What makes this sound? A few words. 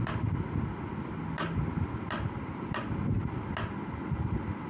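knife chopping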